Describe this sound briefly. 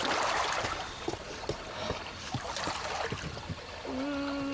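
Small waves lapping and splashing against shoreline boulders.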